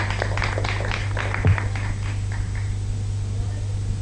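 A small group clapping briefly and unevenly, dying away after about two seconds, over a steady low electrical hum.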